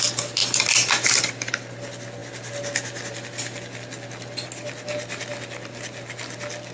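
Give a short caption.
Small za'atar spice packet being handled and opened.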